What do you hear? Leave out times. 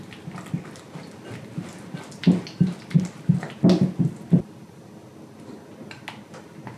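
Silicone spatula working a thick soft-cheese cream in a glass bowl: soft wet squelching and scraping strokes.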